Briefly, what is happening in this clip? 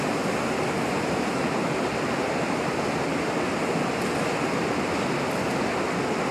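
Steady rushing noise of a burning office-cubicle test fire fed by a heptane spray burner.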